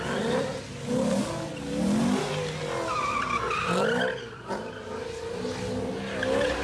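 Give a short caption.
Car tires squealing in long, wavering, repeated squeals as cars do donuts or burnouts, with an engine running hard underneath.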